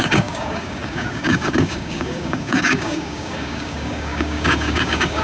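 Small irregular clicks, taps and scrapes of metal tweezers working along the edge of a phone's display frame, with one sharper tap about halfway through.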